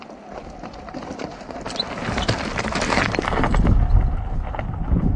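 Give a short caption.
Electric mountain bike rolling over a rough, stony mountain track, with tyres crunching and parts knocking and rattling over the stones.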